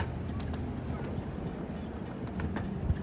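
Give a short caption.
Ride-on miniature railway train running along its track: wheels clicking over rail joints at irregular spacing over a steady low hum.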